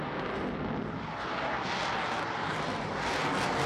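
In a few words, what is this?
jet engine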